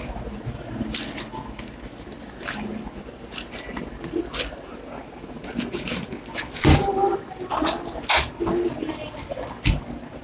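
Ripe jackfruit being pulled apart by hand: a string of short, sticky tearing and squishing crackles as the flesh and fibrous strands come away, with a louder snap a little past the middle.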